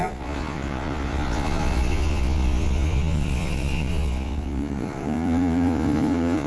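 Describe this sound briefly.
Semi-trucks passing with their diesel engines rumbling.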